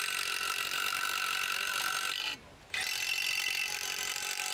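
Cordless drill/driver running under load as it works into concrete through a steel column leveling plate, for Tapcon screw holes. It runs steadily, stops about two and a half seconds in, and starts again half a second later.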